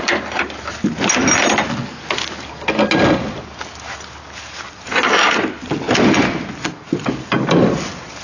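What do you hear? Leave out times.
Cargo trailer door's lever latch being worked by hand and the door moved.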